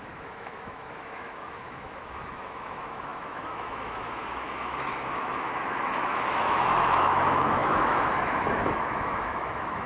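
A motor vehicle passing by: engine hum and road noise build to a peak about six and a half seconds in, then ease off.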